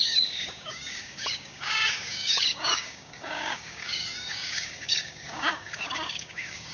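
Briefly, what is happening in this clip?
Birds calling.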